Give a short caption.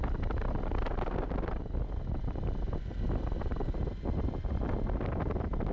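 Heavy wind buffeting on the microphone of a camera on a moving motorcycle, with the motorcycle's engine and tyres on a gravel road underneath.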